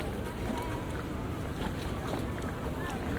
San Marco, Wenecja, Włochy - Gondolas bobbing on the waves
Gondolas bobbing on the waves ( binaural)
OLYMPUS LS-100
Venezia, Italy, 12 December 2016, 12:14